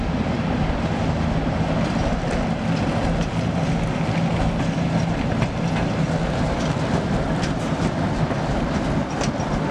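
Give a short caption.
ChME3 shunting diesel locomotive, with its six-cylinder diesel engine running steadily under load, hauling a freight train of container flatcars at low speed. The wagon wheels click over the rail joints.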